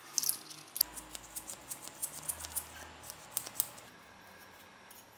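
Light, sharp metallic clicks and ticks, several a second, as the small brass burner parts of an antique gasoline blowtorch are handled and fitted together by hand. The clicking stops about two-thirds of the way through.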